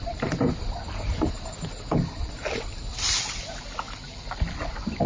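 Irregular knocks and thumps with a brief hissing splash-like noise a little past the middle; the loudest thump comes near the end.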